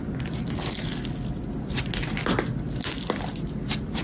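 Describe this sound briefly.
Hands pressing, poking and stretching a glossy slime.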